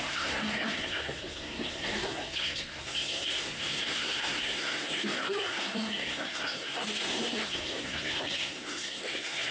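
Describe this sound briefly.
Water splashing as it is poured from a plastic dipper over a person's head and body and into a basin underfoot, a bucket bath.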